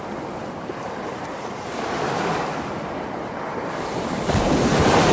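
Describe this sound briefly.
Ocean surf washing onto a shore, swelling and easing in several waves.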